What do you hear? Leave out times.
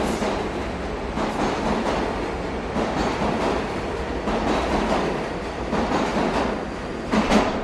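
New York City subway train running through the station, its cars clattering over the rail joints in a run of short knocks.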